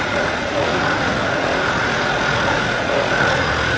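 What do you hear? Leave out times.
Hypervolt percussive massage gun running steadily while pressed into the muscles of a person's back: a motor buzz with a steady whine over a low throb that comes and goes.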